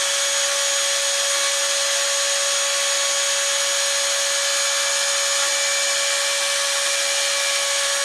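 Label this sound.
rotary tool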